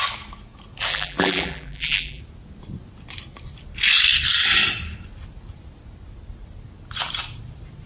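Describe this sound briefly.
Hands handling small plastic containers and tiny slime add-ins: scattered clicks and short rattles of small clay slices and beads, with a few sharp plastic clicks.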